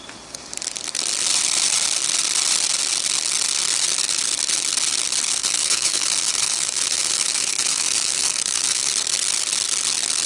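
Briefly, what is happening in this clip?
Black Cat Bellagio ground-fountain firework burning.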